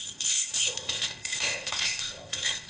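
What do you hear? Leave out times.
A metal fork and spoon clinking and scraping against a glass mixing bowl while batter is scraped out, making many quick light clicks.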